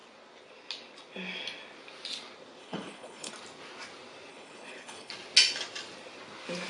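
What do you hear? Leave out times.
Knife and fork cutting meat on a ceramic plate: scattered clicks and scrapes of the cutlery against the plate.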